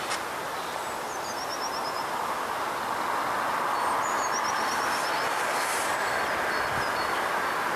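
Electric passenger train approaching through a curve, its rolling noise of wheels on rail growing louder. Near the end, high steady wheel squeal sets in as the wheels grind through the curve. A small bird gives two quick series of chirps.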